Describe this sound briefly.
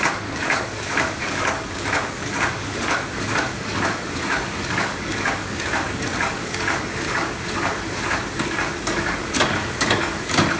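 Horizontal flow-wrap (pillow) packing machine running.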